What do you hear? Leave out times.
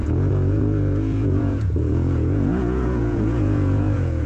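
Yamaha Ténéré 700's parallel-twin engine running at low revs as the bike is ridden off-road at walking pace, the throttle opening and closing so the engine note wavers and briefly drops many times.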